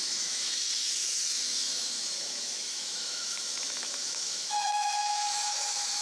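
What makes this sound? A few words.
steam locomotive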